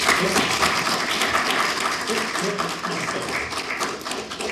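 Lecture-hall audience applauding, starting all at once and gradually dying away.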